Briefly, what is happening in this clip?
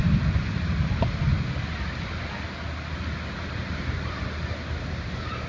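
Wind buffeting the microphone as a low rumble over a steady hiss.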